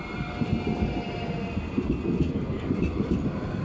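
Electric tram passing close: wheels rumbling and knocking over the rails, with a steady electric whine from the running gear.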